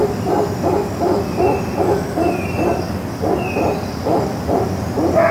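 Mantled howler monkeys calling: a rhythmic series of deep, grunting hoots, about three a second, swelling to a louder call near the end. This is territorial calling between troops.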